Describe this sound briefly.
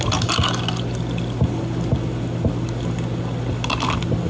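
Iced Navajo tea poured from a jar into a glass mug full of ice cubes and peach slices, in three splashing bursts, with ice crackling and clinking and a few knocks against the glass between pours.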